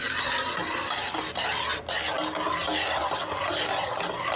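A small metal whisk stirs espresso and powdered sugar in a stainless steel saucepan, scraping and ticking against the pot over and over, while the sugar dissolves over medium heat.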